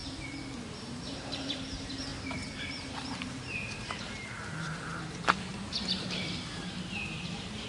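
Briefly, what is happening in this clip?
Outdoor ambience with birds chirping.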